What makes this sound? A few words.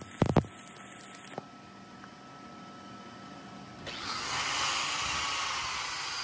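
welding arc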